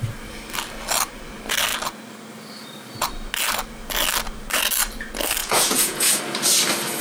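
Table knife scraping across dry toast in a series of short strokes as a spread goes on. Near the end comes a trigger spray bottle squirting cleaner onto the worktop.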